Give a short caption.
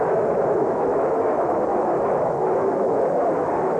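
Steady engine and air noise of a jet aircraft in flight, an even rushing sound with no change in pitch.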